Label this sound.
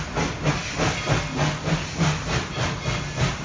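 steam locomotive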